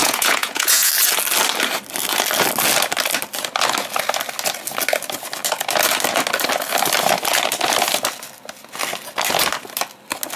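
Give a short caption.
Foil-lined potato chip bag crinkling loudly as it is handled and pulled open.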